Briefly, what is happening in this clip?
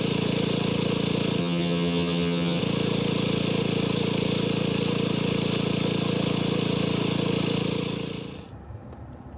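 Small gasoline engine of a hydraulic log splitter running loud and steady at a constant speed.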